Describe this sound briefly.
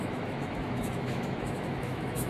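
Felt-tip marker scratching on notepad paper as a line of words is written, over a steady hiss.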